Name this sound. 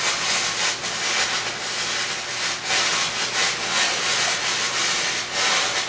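CO2 gas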